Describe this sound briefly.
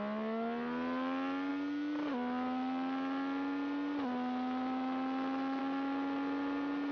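A 2019 Yamaha Tracer 900's inline three-cylinder engine with an Akrapovic full titanium exhaust, under full-throttle acceleration. Its pitch climbs.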